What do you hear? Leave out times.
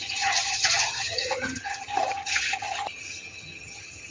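Metal tongs handling a chapati on an iron tawa over a gas flame.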